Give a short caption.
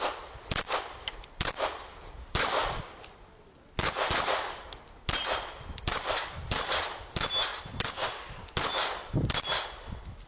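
Handgun shots fired in quick pairs and short strings.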